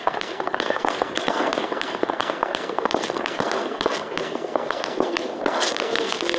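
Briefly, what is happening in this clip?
Fireworks display: aerial shells bursting in an irregular run of bangs and crackles.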